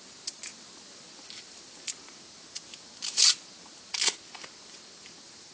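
Hands handling a lapel microphone's cord and its fabric carrying pouch: a scatter of short clicks and rustles, loudest in two quick clusters around the middle.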